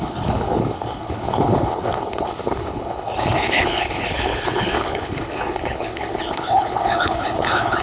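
A cricket bat striking the ball once, a sharp crack about two and a half seconds in, over open-air ground noise and distant voices.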